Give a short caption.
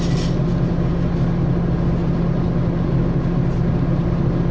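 Cooling fan of a Wright Meridian-bodied MAN A22 bus running with a steady hoovering whirr over the diesel engine's steady drone, heard from inside the passenger cabin.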